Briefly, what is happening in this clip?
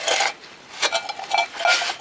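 Paper towel rubbing and wiping over a wet metal cowbell to dry it, a rustling scrape in short strokes with small knocks. Now and then the bell gives a brief metallic ring.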